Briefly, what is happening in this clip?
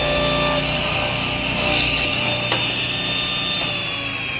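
Table saw blade running and cutting a 45-degree miter through a narrow hardwood strip.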